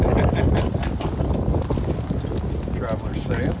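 Horse's hooves clopping irregularly as it walks, with people's voices close by.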